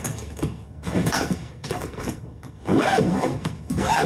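Belongings being handled and moved about: several short scraping, sliding strokes, a few of them louder, with no clear rhythm.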